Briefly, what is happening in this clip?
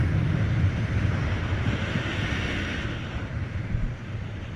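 Wind rushing over the microphone, with road and tyre noise, from a Volta BCN Sport electric motorcycle being ridden at speed. The rush swells and eases with the riding and drops off a little past the two-thirds mark.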